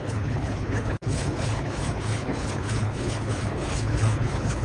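Hands pressing dough, then a wooden rolling pin rolling out paratha dough on a floured glass tabletop: soft, steady rubbing. Broken by a brief dropout about a second in.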